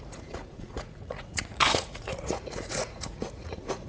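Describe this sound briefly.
Close-miked chewing and mouth sounds of a person eating rice and curry by hand: a steady stream of short wet clicks and smacks, with fingers now and then mixing food on a steel plate.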